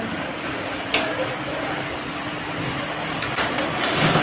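Small scattered clicks and taps of wire connectors and plastic parts being handled on an opened HP LaserJet P1102 printer frame, with a sharper click about a second in and the loudest one about three and a half seconds in.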